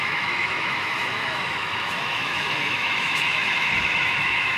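Steady engine drone from the sound decoder of a passing OO gauge model Class 52 'Western' diesel-hydraulic locomotive, growing a little louder toward the end, over the chatter of an exhibition hall crowd.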